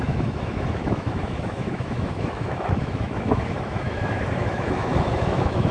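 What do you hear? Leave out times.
Tank wagons of a freight train rolling past on the rails: a steady rumble of wheels on track with faint clicks scattered through it, mixed with wind on the microphone.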